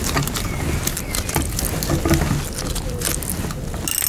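Small irregular clicks and taps as a new oil filter is fitted into the recessed filter housing of a BMW K1100LT engine with a cup spanner, with a brief louder rasp about three and a half seconds in.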